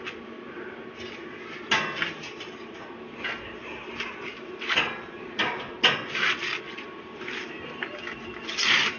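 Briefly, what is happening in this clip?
Welded steel-bar cage dragged and shifted on a tiled floor.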